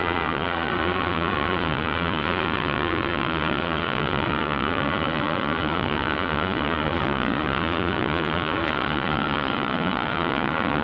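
Tractor engine running steadily under way, heard from the driver's seat, with an even held engine note.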